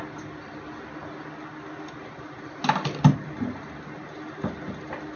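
Wooden boards being handled and fitted together on a workbench: a short cluster of sharp clicks and knocks about three seconds in, then a few lighter ticks, over a steady low hum.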